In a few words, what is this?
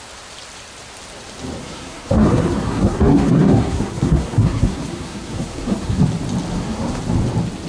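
thunderstorm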